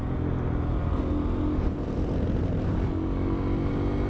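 2014 Honda CRF230 dirt bike's single-cylinder four-stroke engine held at full throttle while riding, its pitch staying nearly steady rather than climbing: the engine is bogging, and the rider says it runs badly.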